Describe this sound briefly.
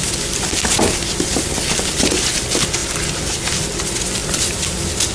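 Puppies scrambling in a plastic tub: light, irregular scratches and taps of claws on the plastic and rustling of the puppy pads under their paws.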